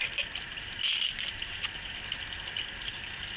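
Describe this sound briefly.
Water from a small solar-powered fountain pump splashing steadily into a plant-pot basin.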